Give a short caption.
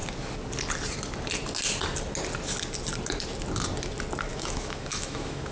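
A Samoyed biting and chewing slices of pumpkin close to the microphone: irregular crunches and mouth clicks.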